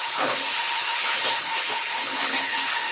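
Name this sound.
blower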